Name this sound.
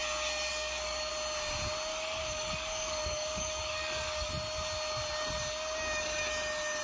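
vacuum cleaner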